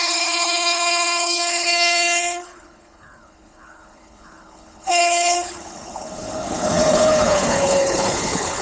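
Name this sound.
train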